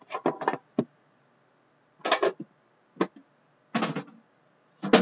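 Knocks and scrapes from a metal card tin and a shrink-wrapped box being handled and set down on a desk. About seven short bursts come at uneven gaps, and the loudest is near the end.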